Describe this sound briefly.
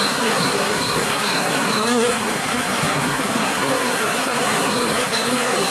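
Honeybees buzzing steadily in numbers at the hive entrances, out on their first flight of the year after winter.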